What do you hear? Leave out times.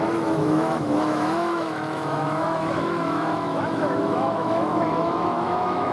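Several AMCA speedway cars' engines running at once, their pitches rising and falling as the cars move on a dirt oval.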